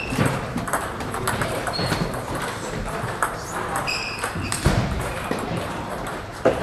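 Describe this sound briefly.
Table tennis balls clicking off bats and tables, from the near match and others across a large echoing hall, mixed with short high squeaks.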